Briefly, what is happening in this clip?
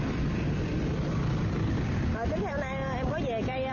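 Steady, loud traffic noise with vehicle engines running throughout.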